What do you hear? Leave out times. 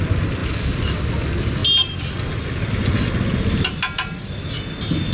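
Street traffic running steadily.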